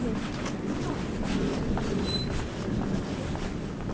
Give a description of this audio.
this is one of my first recordings with my new sony PCM D50 recorder; I was walking in south-southeastern direction; the recording started at the marked point; latitude: 35.82823783098033, longitude: 139.90608483552933) Japan Präfektur ChibaMatsudoShinmatsudo, ５丁目